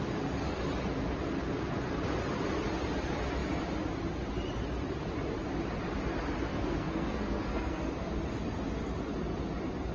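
New York City subway train (R62A cars of the 1 line) pulling out of the station, a steady rumble of wheels and motors on the rails echoing off the station walls, with the next 1 train coming in near the end.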